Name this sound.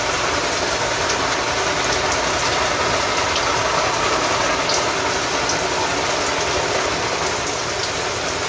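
shower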